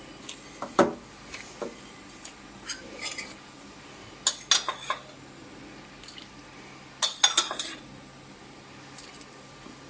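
Metal spoon and fork clinking against a glass mixing bowl and a mug while pastry dough is mixed by hand. The sound comes as scattered short clinks in a few small clusters, the loudest a single knock about half a second in.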